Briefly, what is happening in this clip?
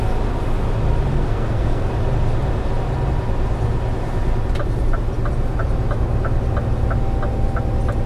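Scania R410 truck's diesel engine running steadily at road speed, with tyre and road noise.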